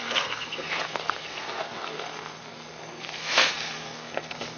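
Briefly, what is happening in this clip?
Footsteps crunching on gravel and a plastic garbage bag rustling.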